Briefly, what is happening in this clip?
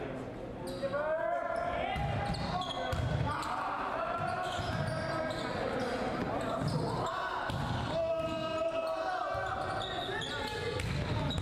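Indoor volleyball rally in an echoing gymnasium: sneakers squeaking on the hardwood court, sharp ball hits, and players and spectators shouting.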